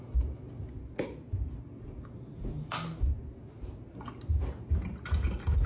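A few sharp clicks while the plastic spout of a heavy cream carton is handled. Then, from about four and a half seconds in, the cream glugs out of the carton in quick low pulses into the food processor bowl.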